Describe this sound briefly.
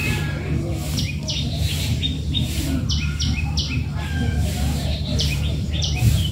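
Wild birds calling.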